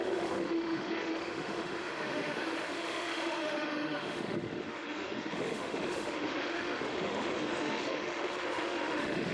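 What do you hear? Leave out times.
Freight train of loaded ethanol tank cars rolling past, with steel wheels clicking over rail joints and squealing against the rails at times.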